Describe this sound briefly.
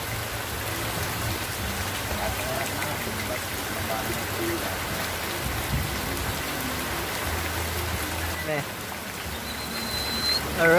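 Steady rain falling on the loft roofs and foliage, with water running off the roof edge.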